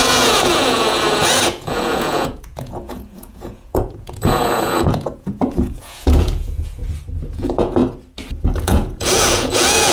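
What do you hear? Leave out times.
Power drill with a screwdriver bit driving screws through small worn angle-grinder discs into a wooden block, in several bursts of motor whine whose pitch wavers under the trigger.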